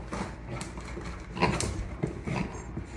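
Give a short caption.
A beagle tearing at a wrapped present with its teeth.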